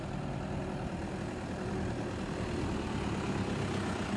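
Steady road traffic noise with vehicle engines running, growing slightly louder.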